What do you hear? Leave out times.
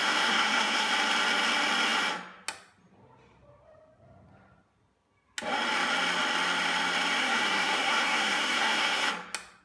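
Electric mixer grinder running in two steady bursts.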